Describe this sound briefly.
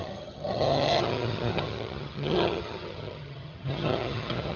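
Porsche Panamera 4S engine, parked, revved repeatedly from idle: about eight quick throttle blips, each rising sharply and falling back to idle, the later ones coming closer together.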